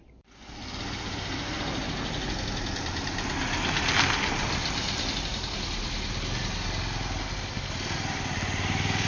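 A vehicle's engine running steadily with road noise, starting about half a second in and swelling a little near the end.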